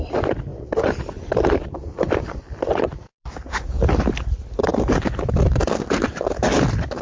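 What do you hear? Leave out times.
Footsteps in snow, a person walking steadily.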